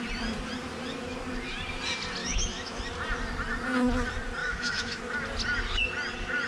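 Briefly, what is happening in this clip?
Honey bees buzzing around a hive's entrance, a steady hum, with birds calling repeatedly over it in quick runs of pulsed notes and short chirps.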